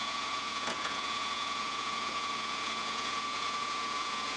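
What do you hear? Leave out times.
Garbage truck's engine running with its hydraulic cart tipper working.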